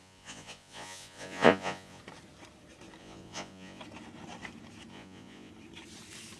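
Thin plastic model pieces being handled and pressed into place: soft scrapes and small clicks of plastic against plastic, with one louder knock about one and a half seconds in.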